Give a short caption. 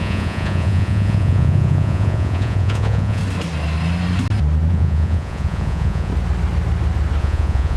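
Off-road 4x4's engine revving up and down repeatedly as it crawls over rocks out of a stream bed.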